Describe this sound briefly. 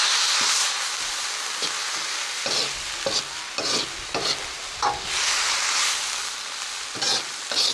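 Vegetables and meat sizzling in a wok over a fire, stir-fried with a metal wok ladle.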